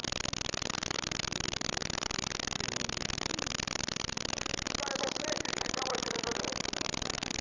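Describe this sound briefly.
Loud, steady hiss-like noise with no clear shape, masking everything else: the recording's sound is of poor quality.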